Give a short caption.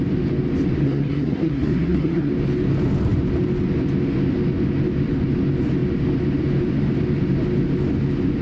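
Steady low cabin drone inside a Boeing 787-8 airliner taxiing, its engines at taxi power, heard through the cabin wall.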